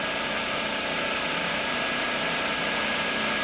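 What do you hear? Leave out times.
Large circular saw cutting a briar root burl into blocks, wood on blade with a steady whine through each cut. There are several passes with brief breaks between them.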